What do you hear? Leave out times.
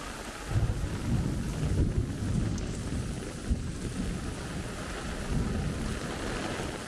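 Heavy rain falling steadily on pavement and road.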